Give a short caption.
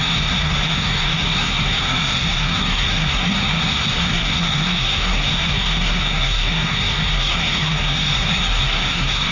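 Motorcycle running steadily while underway: a constant low engine drone with a steady hiss over it, unchanging throughout.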